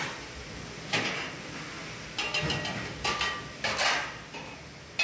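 Metal utensil clinking and scraping against a pan of cooked shrimp: a handful of separate sharp knocks, some ringing briefly.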